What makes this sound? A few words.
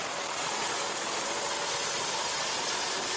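combine harvester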